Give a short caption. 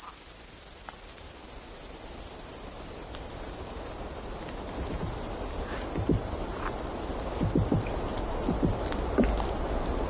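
A dense, steady, high-pitched chorus of singing crickets in a wild field recording.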